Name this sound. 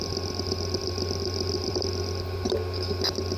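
hard drive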